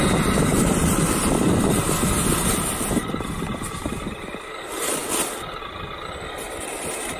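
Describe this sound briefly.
A 1/8-scale RC model of an old Ford truck drives through deep snow, its motor and gears running while the plow blade pushes the snow aside.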